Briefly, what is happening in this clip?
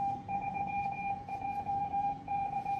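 Morse code tone from an amateur radio.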